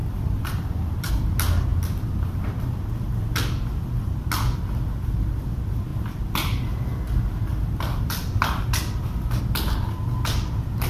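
Irregular light slaps and taps of hands and forearms meeting during a partner knife-flow drill, about fifteen short sharp contacts, bunching into a quick run in the second half, over a low steady room hum.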